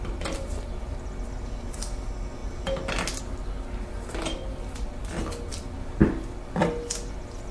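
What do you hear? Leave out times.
Steel head studs clinking against the engine block and head gasket as they are set in and threaded by hand: a scattered series of light metallic clicks and taps, some with a brief ring.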